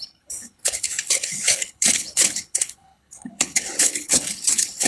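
Kitchen knife blade digging and scraping into a bed of garden soil and decomposed sawdust to open a planting hole: runs of quick gritty scratches, with a brief pause about three seconds in.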